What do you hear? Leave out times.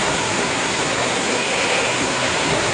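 Waterfall pouring, a steady, even rush of falling water.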